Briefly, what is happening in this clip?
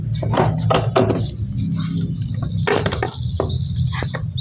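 Small birds chirping in quick, repeated short notes, with scattered sharp clicks and knocks and a steady low hum underneath.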